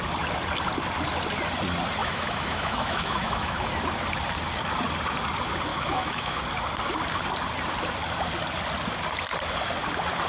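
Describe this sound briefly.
Shallow river water flowing and trickling steadily.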